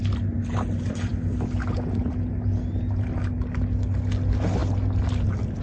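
A vehicle engine idling with a steady low hum. Scattered short clicks and rustles sound over it.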